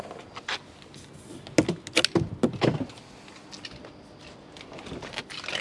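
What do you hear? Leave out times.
Plastic unclip fasteners being worked out of a large cardboard ebike shipping box.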